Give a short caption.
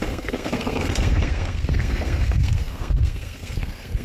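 Mountain bike riding down a rough trail: the bike rattling and knocking over roots and rocks.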